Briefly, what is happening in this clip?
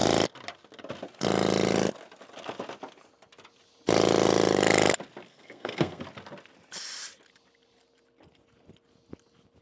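Pneumatic air hammer with a chisel bit chipping at a conglomerate boulder.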